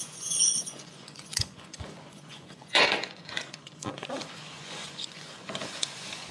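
Wooden chopsticks clicking and scraping against each other and the plastic sushi tray, with one sharp clack about two and a half seconds in.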